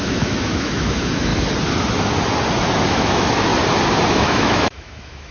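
Mountain stream cascading over boulders: a steady rush of water that cuts off suddenly about four and a half seconds in.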